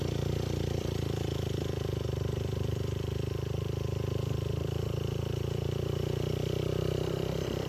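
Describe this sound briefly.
Motorcycle engine running steadily while riding along a road.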